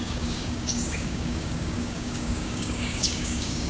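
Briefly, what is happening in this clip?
Several birds chirping and whistling in short, scattered calls, over a steady low hum and background noise.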